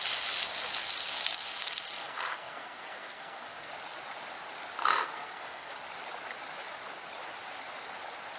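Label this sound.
frying sausages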